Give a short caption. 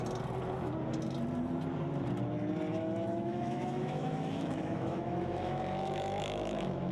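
Racing car engines rising and falling in pitch as cars brake and accelerate through the circuit, one after another, with a few short sharp clicks among them.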